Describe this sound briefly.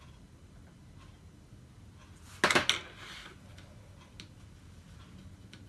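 Small handling noises of a paintbrush and plastic paint palette.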